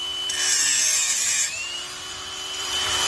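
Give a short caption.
Small handheld power tool cutting away part of a metal fin.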